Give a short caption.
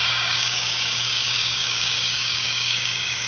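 Gas torch flame hissing steadily as it heats platinum in a casting crucible, over a low steady hum.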